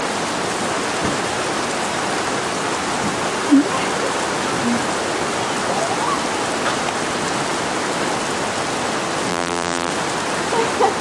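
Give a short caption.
Steady rain falling on a soaked lawn and puddles. It is broken by a few brief sounds.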